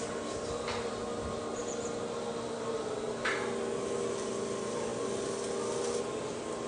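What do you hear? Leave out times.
Electric potter's wheel motor humming steadily.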